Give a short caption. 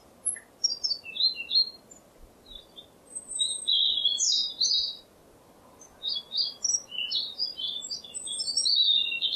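Small birds chirping in short high phrases throughout.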